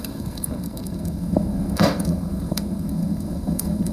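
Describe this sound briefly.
Wood and charcoal fire crackling, with scattered sharp pops.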